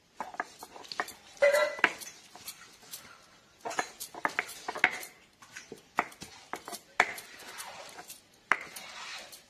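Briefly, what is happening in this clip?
Stone roller of a shil-nora grinding stone crushing spices on the flat stone slab: irregular sharp knocks of stone on stone with gritty scraping between them.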